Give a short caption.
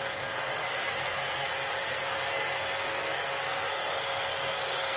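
Steady mechanical whirring with a constant high-pitched whine that holds the same pitch throughout.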